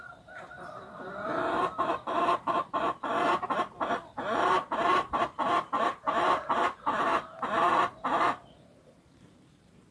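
A bird calling in a fast run of short, repeated pitched notes, about three a second, starting about a second in and stopping some seven seconds later.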